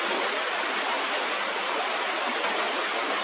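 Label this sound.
bird call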